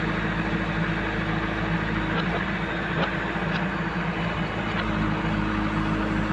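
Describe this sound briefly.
JCB 3DX backhoe loader's diesel engine running steadily while the backhoe arm digs and dumps soil, with a few short sharp knocks from the working bucket and boom.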